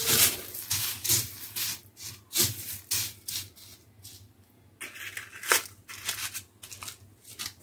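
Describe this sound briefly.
A thin plastic sheet crinkling and dry crumbs crunching as cookies are pressed by hand into crushed crumbs, in short, irregular rustles.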